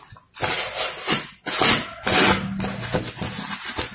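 Dried corn husks rustling in several short bursts as they are handled and picked up.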